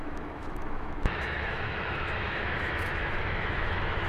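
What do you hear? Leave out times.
Steady rushing vehicle or engine noise with a low hum.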